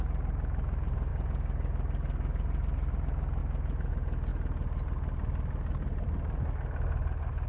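Tractor engine running steadily as the tractor drives across rough grassland, a constant low rumble, with a couple of faint clicks about four and a half and five and a half seconds in.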